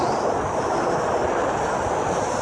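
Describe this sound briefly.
Loud rushing and splashing of flood water thrown up by a 2005 Ram 2500 pickup's front tyre as it ploughs through deep standing water.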